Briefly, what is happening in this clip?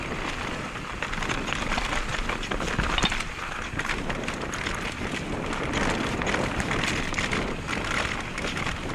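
Wind buffeting an action camera's microphone over the clatter of a mountain bike (a Specialized Kenevo) running fast down a rough dirt trail: tyres on dirt and frequent small knocks and rattles from the bike over bumps.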